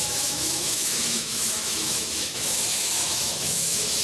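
A chalkboard duster wiping chalk off a board, a dry scrubbing hiss in quick back-and-forth strokes, about three a second.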